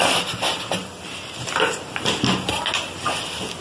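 Tailor's chalk scraping along a wooden ruler on cloth, then a few light knocks and rustles as wooden pattern rulers are moved about on the fabric.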